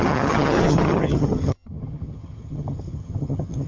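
Wind buffeting the camera's microphone, loud and low for the first couple of seconds, then cut off suddenly and followed by a much quieter hiss with a few faint ticks that slowly grows louder.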